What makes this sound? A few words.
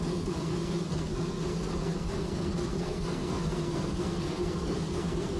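steam whistle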